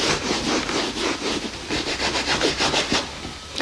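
A leather-cleaning wipe rubbed quickly back and forth over a vintage Louis Vuitton Speedy handbag, a fast run of short scrubbing strokes that dies away shortly before the end.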